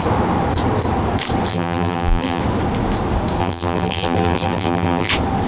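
Guinea pig biting and chewing a leaf of greens held out by hand: quick crisp crunches at an irregular pace, over a steady background hiss.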